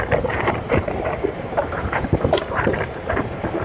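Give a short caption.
Onewheel electric board rolling along an asphalt path: steady road noise with many irregular small clicks and knocks, and wind buffeting the microphone.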